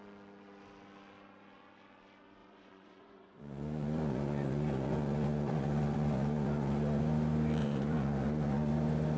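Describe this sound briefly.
Terrafugia Transition flying car's propeller engine droning steadily as it flies past, with a slowly sweeping, hollow phasing over the tone.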